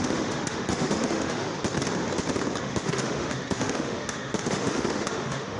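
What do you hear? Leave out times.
Aerial fireworks display: a dense, unbroken barrage of shells going off, with many sharp bangs and crackling.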